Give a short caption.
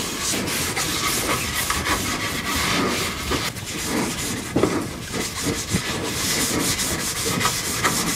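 Gloved hands rubbing beeswax balm into the teak staves of a wooden drum, a soft, continuous swishing of glove on wood.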